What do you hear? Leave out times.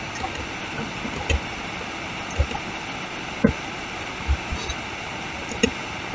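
Computer mouse clicks, scattered and irregular.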